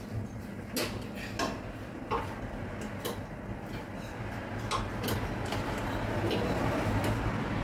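Sharp metallic clicks and clinks, about seven of them at irregular intervals, from steel tools and parts being handled on the machine's toothed slewing gear, over a low steady hum.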